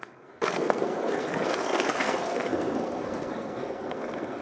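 Skateboard wheels rolling over rough asphalt close to the ground. A loud, steady rolling noise starts abruptly about half a second in.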